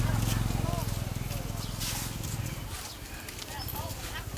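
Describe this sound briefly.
Open-air market ambience.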